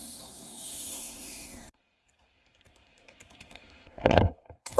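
A fading hiss, then a short silence, then faint scattered clicks of typing on a computer keyboard. A short loud thump comes near the end, and a chill beat starts just before the end.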